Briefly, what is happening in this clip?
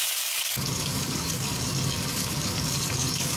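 Hanwoo striploin steak sizzling loudly as it sears in a hot frying pan.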